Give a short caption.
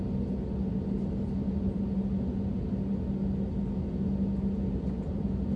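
Airbus A320neo cabin noise on the ground: jet engines at idle and the air-conditioning giving a steady rush with a constant low hum, unchanging throughout.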